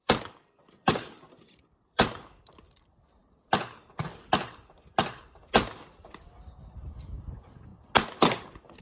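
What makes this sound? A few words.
muzzle-loading pistol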